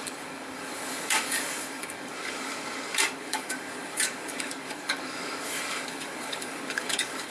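Small metallic clicks and taps of screws and a Phillips screwdriver against a steel hard-drive cage as the drive is screwed in. They come singly and scattered a second or so apart, the sharpest about three seconds in.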